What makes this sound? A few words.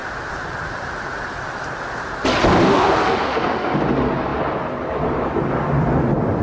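thunder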